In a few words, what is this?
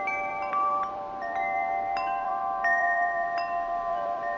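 wind chimes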